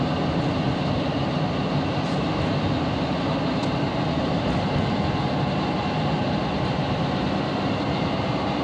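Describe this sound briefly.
Class 40 diesel-electric locomotive's English Electric 16-cylinder engine running under way, heard from inside the cab as a loud, steady drone.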